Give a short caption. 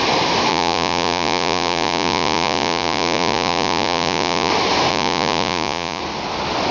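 Hot-spring waterfalls and cascades rushing over rocks into pools.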